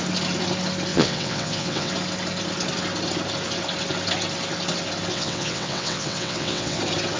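Aquarium water pump running: a steady rush of splashing water with a low hum under it. A single knock about a second in.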